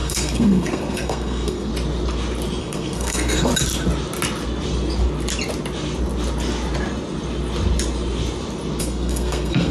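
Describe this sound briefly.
Eating a seafood boil of crab legs and lobster tails.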